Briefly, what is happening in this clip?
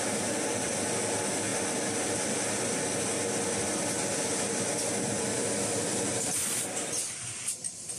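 Automatic tissue-roll wrapping machine for 6- and 12-roll packs of toilet paper and kitchen towel running: a steady, dense mechanical noise with hiss.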